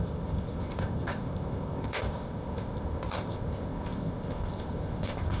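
Rigid plastic toploaders holding trading cards clicking against each other as they are handled and sorted: about eight faint, light clicks at irregular intervals.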